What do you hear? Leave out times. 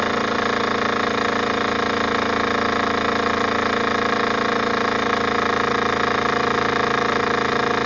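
Jensen 25G model steam engine running steadily, driving its small belt-driven generator.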